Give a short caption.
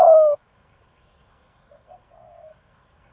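Spotted dove cooing.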